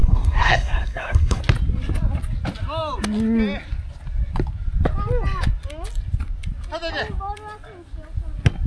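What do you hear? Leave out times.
Players shouting and calling to each other on a soccer pitch.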